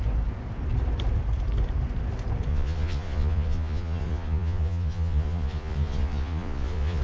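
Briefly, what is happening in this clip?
Steady low rumble from a moving bicycle: wind buffeting the microphone and tyres rolling over brick pavers, with scattered faint ticks.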